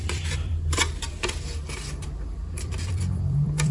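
A steady low rumble, with a hum swelling briefly near the end. Over it come a few faint taps and rubs as hands press a balsa stick into the glued joint of a styrofoam wing.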